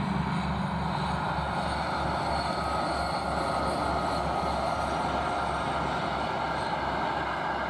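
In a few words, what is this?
freight train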